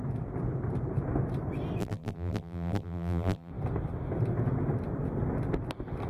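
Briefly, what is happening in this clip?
Aerial firework shells bursting in a display: dozens of sharp bangs at irregular intervals, often in quick clusters, over a continuous low rumble.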